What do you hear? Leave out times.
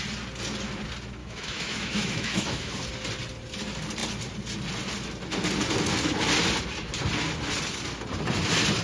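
Hydraulic excavator's diesel engine running under load while its bucket presses into and breaks up reinforced concrete slabs, with continual crunching, cracking and scraping of concrete rubble.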